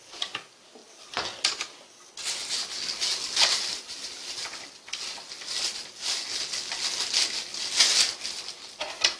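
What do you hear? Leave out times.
Hard plastic parts of an electric chainsaw being handled: clicks, knocks and rattles as the sprocket side cover is worked loose and taken off.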